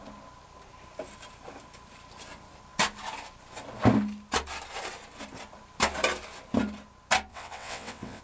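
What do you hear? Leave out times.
A metal hand digging tool striking and scraping stony, diamond-bearing gravel at the bottom of a narrow hand-dug mining pit.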